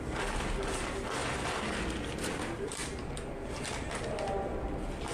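A plastic shopping bag rustling and crinkling in a series of irregular crackles as hands rummage inside it for a receipt.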